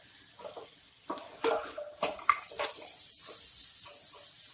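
Cluster beans frying in masala in a kadai with a steady sizzle, stirred with a wooden spatula that scrapes and taps against the pan again and again.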